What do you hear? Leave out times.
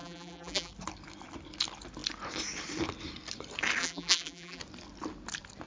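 Two people eating rice and mutton curry with their hands, heard close up: chewing and crunching mouthfuls, with many short irregular clicks and wet squishes from mixing and biting the food.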